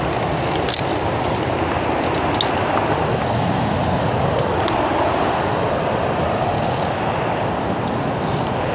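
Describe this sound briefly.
Via ferrata carabiners and lanyard clinking against steel rungs and the steel cable: a handful of short, sharp metallic clicks scattered through.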